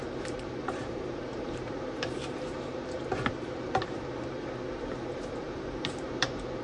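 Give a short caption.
Pork belly adobo cooking down in a pan, a steady low hum under sparse, irregular pops and crackles as the liquid reduces.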